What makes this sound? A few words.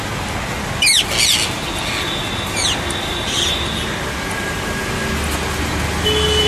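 parakeet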